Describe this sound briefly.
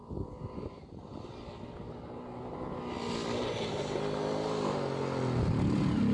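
Yamaha Champ 100 ATV's small single-cylinder four-stroke engine running under throttle.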